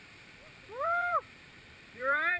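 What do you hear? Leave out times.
Steady rush of a whitewater waterfall pouring into its plunge pool.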